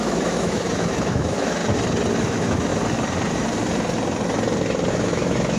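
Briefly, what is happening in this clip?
Police helicopter flying low overhead, its turbine and two-blade main rotor running steadily.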